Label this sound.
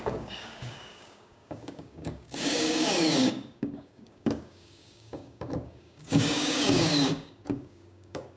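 cordless drill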